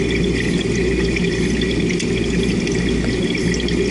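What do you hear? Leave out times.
Steady water noise picked up by a submerged camera, with scattered faint ticks.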